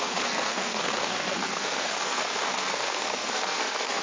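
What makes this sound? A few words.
rain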